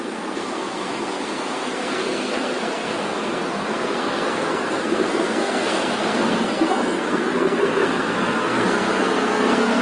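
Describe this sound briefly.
Road traffic.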